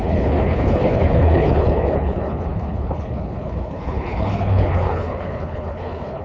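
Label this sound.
road traffic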